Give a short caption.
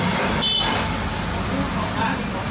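Indistinct background voices over a steady low rumble of traffic, with a few sharp clicks of a pocket lighter being struck.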